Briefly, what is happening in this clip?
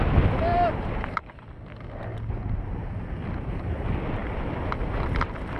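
Mountain bike ridden fast over dirt singletrack: tyre roar, rattling chain and frame clatter, and wind on the helmet-mounted microphone.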